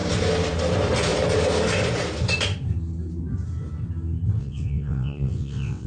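The cut-off rear half of a golf cart's steel frame being dragged across a concrete floor, scraping for about three seconds. After it, birds chirp over a steady low hum.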